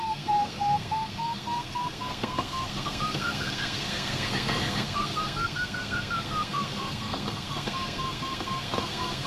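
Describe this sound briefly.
A glider's audio variometer beeping a tone that slides smoothly up and down in pitch as the climb rate rises and falls, over the steady rush of air around a JS1 sailplane's cockpit. A few faint clicks sound now and then.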